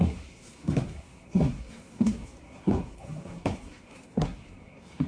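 Slow, even footsteps on a floor, about eight steps, one every three quarters of a second.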